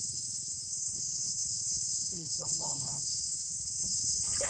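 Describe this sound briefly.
A steady, high-pitched chorus of insects, with scattered sloshing and splashing of muddy pond water as a person wades and gropes for snails.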